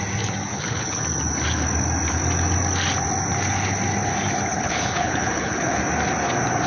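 Insects singing one continuous high-pitched drone, over a low steady rumble of traffic on the highway bridge overhead.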